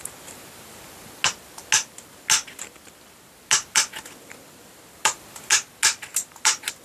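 Metal tin snips cutting through the wires of welded steel mesh one at a time: about a dozen sharp snaps, irregularly spaced and coming faster in the last two seconds.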